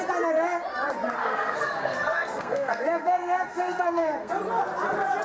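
Several men's voices talking over one another close to the microphone: spectators chattering at a football match.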